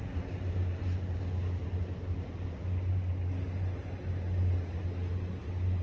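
A group of BNSF diesel locomotives running, a steady low engine drone with a rumbling haze over it.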